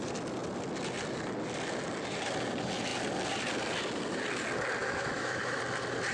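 Skateboard wheels rolling over rough asphalt: a steady, loud rumbling noise with a low hum and a few faint clicks.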